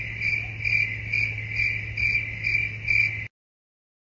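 Insect chirping in an even rhythm, about two and a half short chirps a second, over a faint low hum; it cuts off suddenly near the end.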